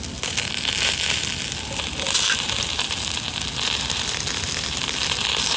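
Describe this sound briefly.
Ghee sizzling and crackling on a charcoal grill as chicken tikka skewers over the hot coals are basted with it. A steady sizzle is broken by scattered pops.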